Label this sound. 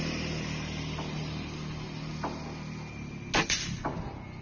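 air rifle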